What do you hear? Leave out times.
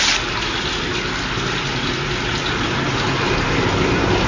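Water from a pump-fed hose gushing and splashing onto a dog being bathed.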